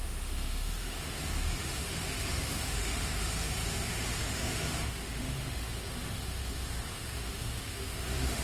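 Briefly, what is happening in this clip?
Ashok Leyland 180 hp bus diesel engine running steadily on the move, heard from the driver's cab. Vehicle horns toot briefly now and then.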